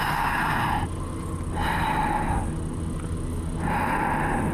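A person breathing while holding a yoga pose: three long breaths about two seconds apart, over a faint steady low hum.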